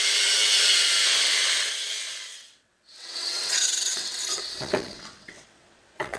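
Angle grinder cutting a tough steel seat rail, a steady grinding hiss that fades out about two and a half seconds in. After that come rougher scraping and two sharp metal knocks near the end as the parts are worked at the engine mount.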